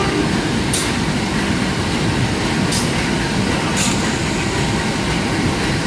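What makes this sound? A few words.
train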